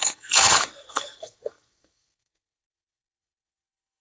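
Keys on a keyring being handled: a short rustle, then a few light clicks, all within the first two seconds.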